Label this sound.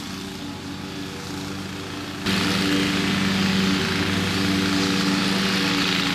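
lawn mower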